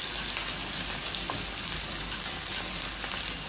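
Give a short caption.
Chopped red onions frying in hot vegetable and coconut oil: a steady sizzle that starts suddenly as they go into the oil.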